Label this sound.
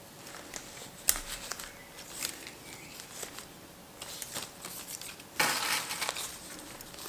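leaves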